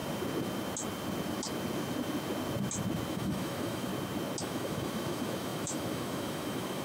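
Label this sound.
computer mouse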